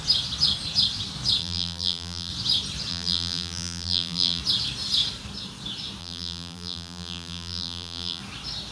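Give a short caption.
Small birds chirping over and over in quick short notes, over a steady low rumble of background hum.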